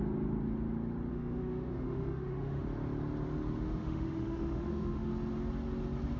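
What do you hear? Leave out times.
Chevrolet Camaro SS's 6.2-litre V8 at full throttle, heard from inside the cabin over wind and road noise.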